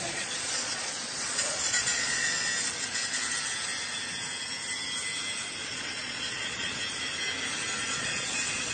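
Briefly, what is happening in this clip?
Handheld electric angle grinder grinding a large cast metal spur gear: a steady high whine and rasp as the abrasive disc bears on the metal, its pitch and tone changing abruptly several times.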